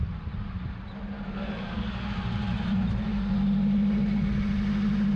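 A 1969 Toyota Corona with a swapped-in 1985 Toyota 4A-GE twin-cam four-cylinder, growing louder as it drives up and pulls in close. About one and a half seconds in, the engine settles into a steady low note.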